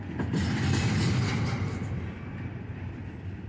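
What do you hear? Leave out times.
A double-stack container freight train's well cars rolling past on the rails, with a steady low rumble and wheel clatter.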